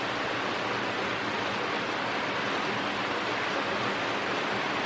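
Steady, even rushing noise with no breaks or separate events.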